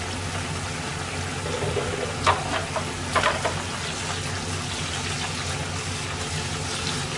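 Tap water running into a stainless steel sink as dishes are washed, with a few sharp clinks of dishware about two and a half seconds in, over the steady sizzle of cutlets deep-frying in oil.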